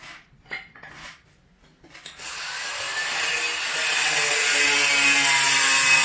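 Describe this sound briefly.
A few scattered knocks.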